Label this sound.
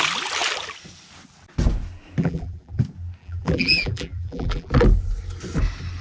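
splash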